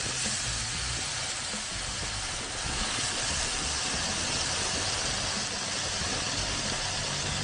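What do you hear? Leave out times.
Wind rumbling against the microphone over a steady hiss from a portable tabletop grill as thin slices of raw beef are laid on its hot pan.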